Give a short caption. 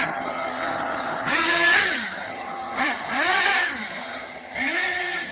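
Small two-stroke nitro glow engine of a radio-controlled monster truck revving hard and easing off again and again, its high, buzzing pitch rising and falling with the throttle.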